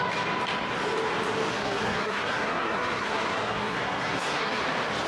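Ice hockey play on the rink: a steady scraping hiss of skates on the ice, with a few sharp clacks.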